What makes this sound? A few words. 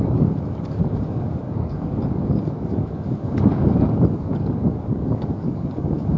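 wind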